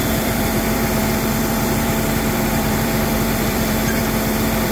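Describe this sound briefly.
Volvo FE-320 truck's 7-litre six-cylinder diesel running.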